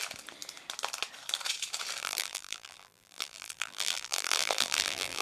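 Small plastic bags of diamond-painting drills crinkling as they are handled and snipped open with scissors. The crinkling is a busy run of small clicks and rustles, with a short lull about two and a half seconds in.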